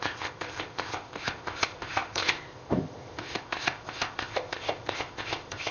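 A deck of tarot cards being shuffled overhand by hand: a quick, even run of light card slaps and clicks, about six a second.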